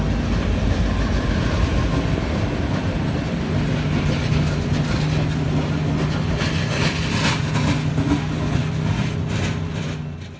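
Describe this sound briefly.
Kansas City Southern diesel locomotive sounding its multi-chime air horn in a series of long blasts at a grade crossing.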